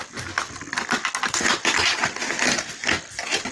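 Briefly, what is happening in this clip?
Irregular rustling and light clicks, the sound of things being handled and shifted about close to the microphone.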